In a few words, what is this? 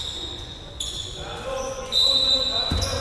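horn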